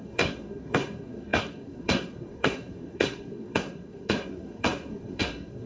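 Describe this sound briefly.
Blacksmith's hand hammer striking a red-hot steel bar on an anvil, each blow with a bright metallic ring.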